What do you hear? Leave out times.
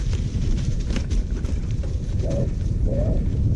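Wind buffeting the microphone in a steady low rumble.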